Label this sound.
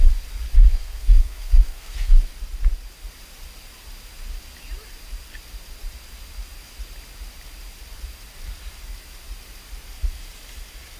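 footsteps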